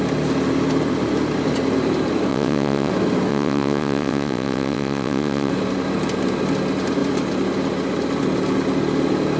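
Titan Tornado Super Stretch light aircraft's engine running steadily, heard from inside the cabin during the rollout after landing, with a steady rush of noise beneath it.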